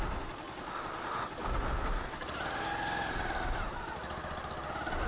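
Road traffic: vehicle engines passing, swelling into a low rumble about one and a half seconds in and again near the end.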